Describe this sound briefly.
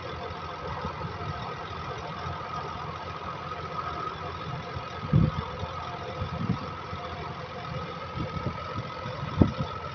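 Dump truck running with its bed raised, tipping out a load of sand: low, irregular rumbles and thuds as the sand slides and spills from the tailgate over the steady sound of the truck.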